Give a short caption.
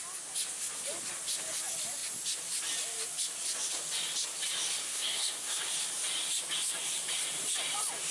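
Polish Slask Class 0-8-0T steam tank locomotive passing close by at slow speed, steam hissing loudly from its cylinder drain cocks, with a scatter of sharp clicks.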